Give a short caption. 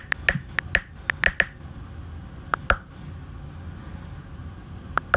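Typing on an iPad's on-screen keyboard: a quick, uneven run of short clicks, one per key.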